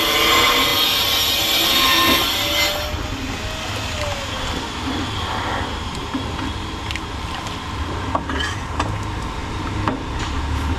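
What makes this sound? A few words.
stirring sauce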